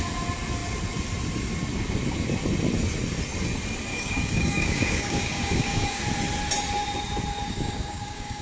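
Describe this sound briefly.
A long passenger train passing close by at speed: a dense, continuous rumble and clatter of wheels on the rails, with a few thin steady tones riding above it.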